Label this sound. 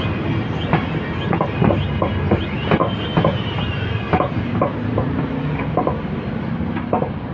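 wheel and tyre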